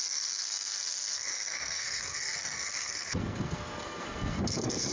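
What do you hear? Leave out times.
Wire-feed (MIG-type) welder arc crackling and hissing while welding steel, in three runs.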